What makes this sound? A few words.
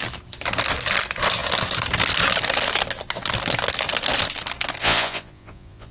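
plastic bag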